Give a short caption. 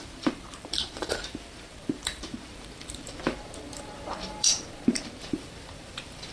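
A person chewing food with crunching bites.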